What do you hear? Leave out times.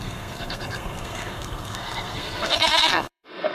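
A series of animal calls.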